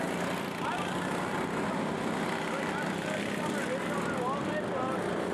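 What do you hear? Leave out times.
Small go-kart engines buzzing steadily as several karts lap the track, one driving close past, with indistinct voices talking in the background.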